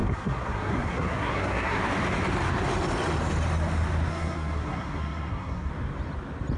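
A car driving past on the road, its tyre and engine noise swelling about one and a half seconds in and fading away over the next few seconds, with wind buffeting the microphone.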